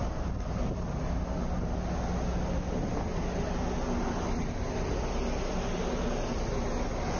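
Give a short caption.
A vehicle engine running steadily, a loud, unchanging low drone.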